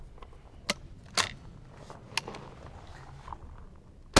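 A few light handling clicks from a 20-gauge single-shot break-action shotgun, then a single shotgun shot about four seconds in, its report dying away in under a second.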